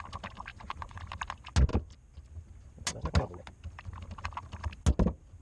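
A screwdriver backs a screw out of a plastic washing machine drain pump housing, making a quick run of small clicks. Then come four sharp knocks as the pump and screwdriver are handled and set down on the washer's top.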